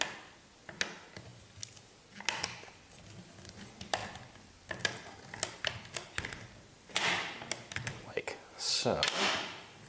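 Handling noise from a Beretta Model 1931 semi-automatic rifle as its short-recoil barrel is worked back and forth in its brass sleeve: scattered light metallic clicks and knocks, with two longer rustles about seven seconds in and near the end.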